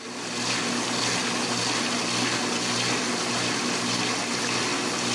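Water sloshing and splashing inside a running GE dishwasher, the spray arms throwing water against the inside of the tub and door. It is a steady wash of sound over a low, even hum. It fades in just after the start and fades out at the end. This is a normal wash-cycle sound, not a fault.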